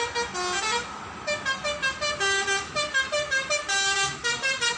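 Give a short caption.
Telolet horn of a yellow Bentas intercity bus playing a fast tune.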